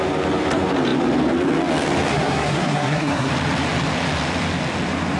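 A full field of 450cc four-stroke motocross bikes launching off the start at full throttle. A sharp clack about half a second in, as the starting gate drops, is followed by a rising rev and then a dense wall of engine noise from the pack.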